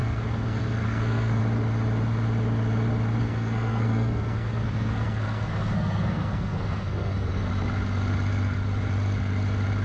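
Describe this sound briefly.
John Deere 3140 tractor's six-cylinder turbo diesel running steadily at road speed while pulling a trailer, heard from the bonnet.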